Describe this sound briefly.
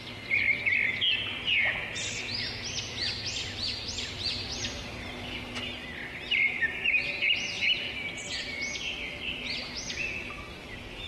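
Wild birds singing: bouts of quick, high, arching chirps, repeated over and over.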